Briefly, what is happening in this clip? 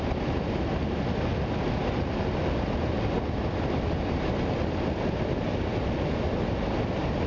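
Harley-Davidson motorcycle cruising at steady speed: constant wind rush on the bike-mounted camera with engine and road noise beneath, unchanging throughout.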